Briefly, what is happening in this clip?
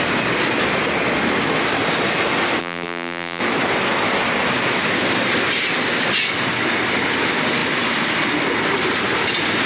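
Freight cars rolling past close by: a steady rumble of steel wheels on rail.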